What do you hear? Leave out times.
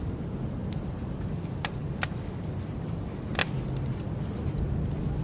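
Wood fire burning inside an anagama kiln's firebox, crackling and popping over a low steady rumble.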